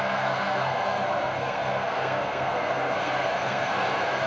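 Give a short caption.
Four turboprop engines of a RAAF C-130 Hercules running as it taxis along the runway before take-off.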